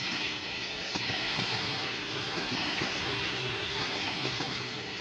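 KRL commuter electric multiple unit passing close by: a steady rush of steel wheels on rail, with clicks as the wheels cross the rail joints and a low steady hum.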